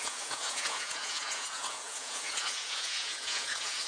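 Compressed-air blow gun blasting air through the oil passages of a bare, freshly washed air-cooled Porsche flat-six magnesium engine case to dry out the cleaning solvent: a loud, steady hiss.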